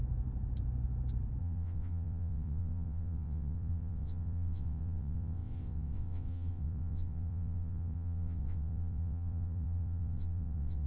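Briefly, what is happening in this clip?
Audi RS3's turbocharged five-cylinder idling steadily as a low, even hum heard inside the cabin. Over it come many sharp clicks, the infotainment controls being operated, and a few short hisses.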